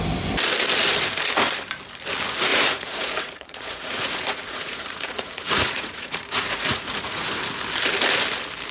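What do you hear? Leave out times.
Tissue paper and a clear plastic garment bag crinkling and rustling as a clothing parcel is unwrapped by hand, in irregular bursts with a few sharper crackles.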